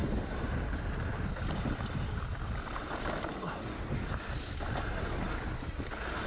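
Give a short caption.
Wind buffeting an action camera's microphone over the rolling rumble of mountain bike tyres on a dirt trail during a fast descent.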